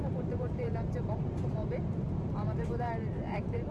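Steady low drone of an airliner cabin: engine and airflow noise, with a voice talking in the background.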